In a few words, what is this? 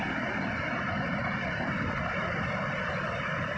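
waterfall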